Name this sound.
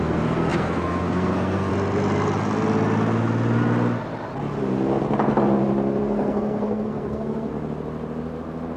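bus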